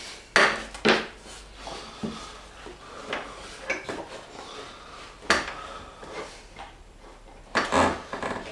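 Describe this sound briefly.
Handling knocks and clicks as a biscuit joiner is set against the wood.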